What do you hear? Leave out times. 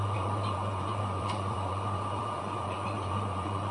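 Steady machinery hum in a dry-cleaning plant: a constant low drone with a thin high whine above it.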